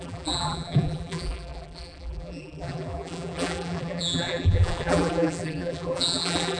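Squash play echoing in a large hall: short high squeaks of court shoes on the wooden floor, a couple of sharp thuds from ball strikes, and voices in the background.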